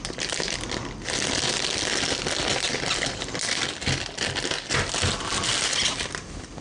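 Clear plastic bag crinkling as it is handled and opened around an HDMI cable, in uneven bursts with a short lull about half a second in, dying away near the end.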